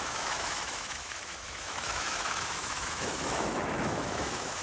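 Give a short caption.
Wind buffeting the microphone with the hiss and scrape of skis carving over groomed snow.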